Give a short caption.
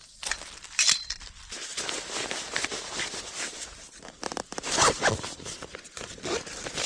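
Camping gear being packed by hand: a nylon stuff sack rustling and being pulled, with scattered sharp clinks and clicks from its metal parts.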